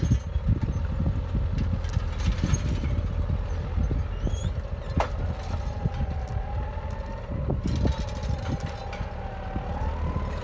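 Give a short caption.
John Deere 6330 tractor engine running steadily under load as it pulls an Akpil field cultivator through cloddy soil, with the cultivator's tines and frame rattling and knocking over the clods.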